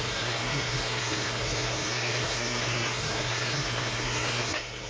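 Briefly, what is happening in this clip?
Bathroom faucet running into the sink while hands are washed under it.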